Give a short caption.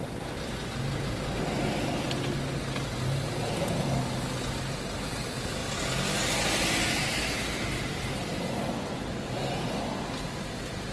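Car engine idling and creeping in slow stop-and-go traffic, a steady low hum heard from inside the car.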